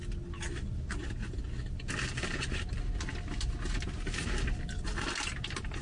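Crinkling, rustling and light clinking as things are handled and moved inside a car, with one sharper knock about four seconds in, over a low steady rumble of the car.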